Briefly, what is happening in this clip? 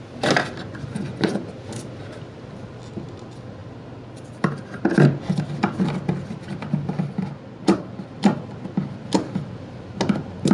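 Handling noise of a phone's boxed accessories: sharp clicks and taps with rubbing as a coiled plastic earbud cable and the cardboard box insert are handled. The noises come in irregular clusters.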